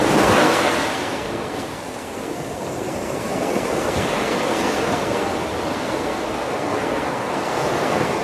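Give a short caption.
Small surf breaking and washing up a sandy beach: a continuous wash of water.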